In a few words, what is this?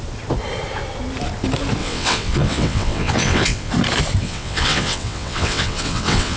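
knocks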